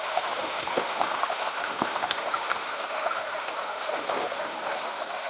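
Running water of the Große Ohe stream: a steady rush and trickle that slowly grows fainter.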